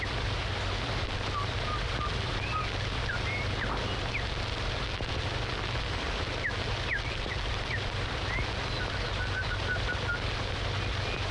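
Birds chirping with scattered short whistled calls and quick rising and falling notes, with a quick run of short repeated notes about nine seconds in. Underneath is the steady hiss and low hum of an old film soundtrack.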